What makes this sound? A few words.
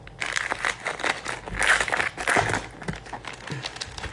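pack wrapper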